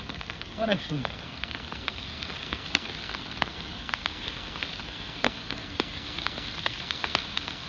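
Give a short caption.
Steady rain falling, with many sharp individual drops ticking on a nearby surface.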